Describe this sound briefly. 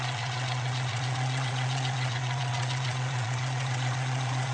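Vintage Union Special 39200 AE industrial overlock sewing machine starting up and stitching fabric: a steady motor hum under a fast, even ticking of the stitching mechanism.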